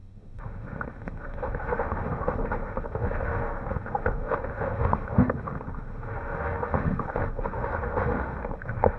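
Water gurgling and splashing around a stand-up paddleboard as it is paddled, with a busy patter of small clicks and knocks. The sound cuts off suddenly near the end.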